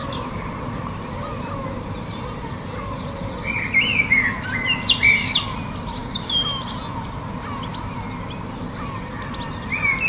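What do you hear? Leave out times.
Spring dawn chorus.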